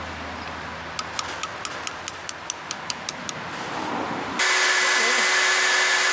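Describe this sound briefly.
A hand hammer tapping a steel chisel set into a stone block.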